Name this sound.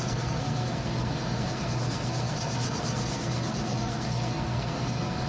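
crayon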